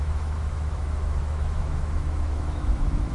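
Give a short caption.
Low, steady rumble of wind on the microphone, growing slightly louder.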